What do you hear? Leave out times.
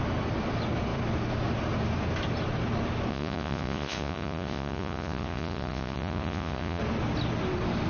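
Street traffic on rain-soaked roads: a steady low rumble of vehicles with the hiss of tyres on wet pavement, cutting abruptly a few times.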